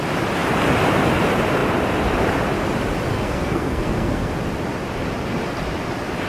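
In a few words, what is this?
ocean waves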